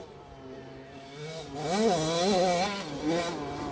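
A KTM SX 85's two-stroke motocross engine revving up and down several times, faint at first and louder from about two seconds in.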